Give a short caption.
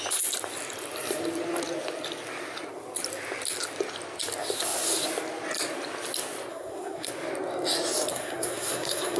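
Close-up chewing of rice and fish curry eaten by hand, with frequent sharp mouth clicks.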